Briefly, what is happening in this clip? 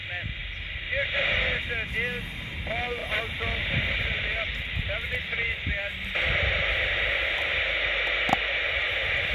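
A CB radio's speaker hissing with static, with faint, garbled voices of distant stations fading in and out through the noise as signals skip in from far away.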